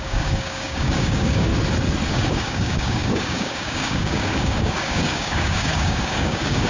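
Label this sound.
wind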